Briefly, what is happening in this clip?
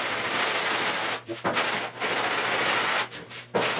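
Sandpaper rubbed by hand over the primed steel rear body panel of a 1972 Triumph GT6.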